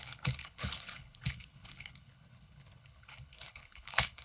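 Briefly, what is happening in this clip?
Small clear plastic bags crinkling and rustling as they are handled.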